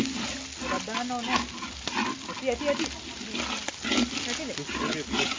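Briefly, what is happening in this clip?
Seafood fried rice sizzling in a pan while it is stirred.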